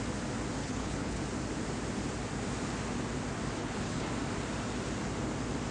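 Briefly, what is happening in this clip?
Steady rush of wind and sea on the open deck of a moving car ferry, with a low, even hum underneath.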